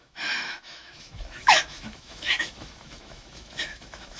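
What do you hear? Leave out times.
A woman panting and huffing hard in short, angry bursts, with a couple of brief falling cries, as she punches the air in frustration.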